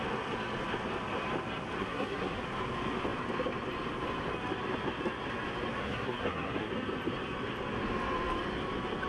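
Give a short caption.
Diesel engines of heavy earthmoving machinery running hard, a continuous mechanical engine noise.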